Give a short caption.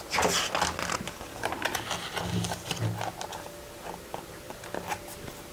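Picture-book page being turned and pressed flat by hand: soft paper rustling with many light ticks and scratches.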